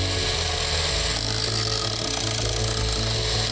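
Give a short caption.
Parkside Performance PWSAP 20-Li B2 20 V brushless cordless angle grinder running, its disc grinding against a knife blade.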